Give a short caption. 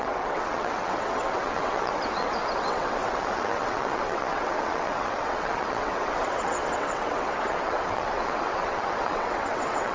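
Steady rush of a shallow mountain river flowing over its stony bed.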